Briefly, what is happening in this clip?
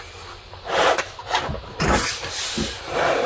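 Pages of a thick coloring book being turned one after another.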